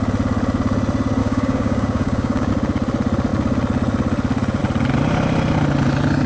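Suzuki DR650's single-cylinder engine running at low revs with an even, rapid pulsing beat, getting a little louder about five seconds in.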